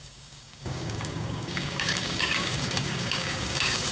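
Puréed tomato sizzling in hot oil with fried garlic and shallot in a nonstick pan, stirred with a wooden spatula that scrapes and clicks against the pan. The sizzle starts suddenly about a second in, and the spatula clicks come often in the second half.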